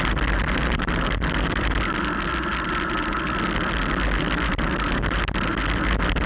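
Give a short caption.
Steady rush of wind buffeting the microphone of a camera moving at speed down a road, with a deep rumble, road noise and scattered small rattles and clicks from the mount.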